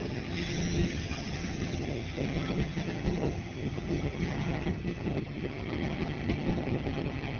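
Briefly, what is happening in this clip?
TasRail diesel-electric freight locomotives (TR11 and TR08 leading, 2051 and 2054 behind) running past at a slow 30 km/h, their engines humming steadily.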